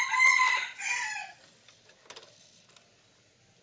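A rooster crowing once, a loud wavering call that falls away after about a second and a half. After that it is quiet except for a few faint clicks as the mini system's CD tray closes and loads the disc.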